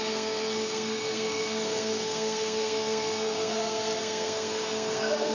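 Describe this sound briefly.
Tunnel boring machine's machinery running: a loud steady hum with a slight regular pulse, over a constant hiss.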